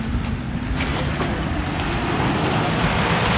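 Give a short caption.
Mitsubishi Pajero engine revving up and down under load as the 4x4 climbs through deep mud, with the pitch rising and falling several times. Voices of onlookers are heard.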